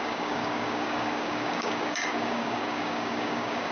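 Two short clicks, less than half a second apart, about two seconds in, as the piston of a seized Yamaha Zuma 50cc two-stroke engine is worked off its connecting rod, over a steady low hum.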